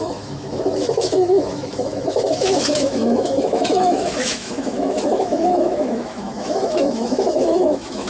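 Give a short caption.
Iraqi hybrid tippler pigeons cooing continuously, several calls overlapping. A few sharp clicks cut across the cooing.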